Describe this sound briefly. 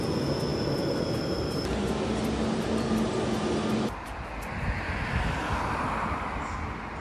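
Passenger train at a station platform.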